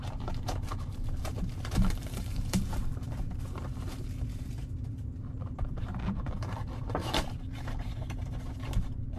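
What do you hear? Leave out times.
A cardboard trading-card box being handled and torn open.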